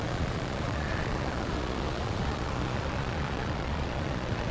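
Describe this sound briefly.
Steady rushing of the large Bairadi waterfall heard through the forest.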